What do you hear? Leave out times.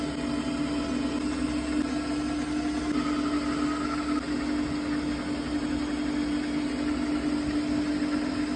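Electric potter's wheel running steadily with a constant motor hum while wet clay is thrown on it.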